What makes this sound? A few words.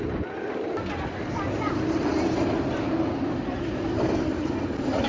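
roller coaster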